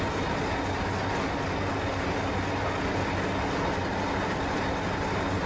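Diesel engine of a heritage diesel-electric multiple unit, a Hastings unit, idling steadily at a station platform: an even, loud drone with a steady low hum.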